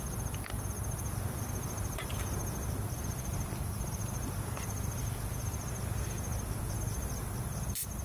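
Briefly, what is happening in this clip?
Crickets chirping in a steady, evenly repeating rhythm over a continuous high insect buzz. A few sharp clicks break in.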